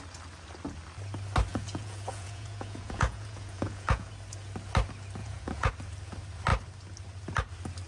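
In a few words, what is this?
chopping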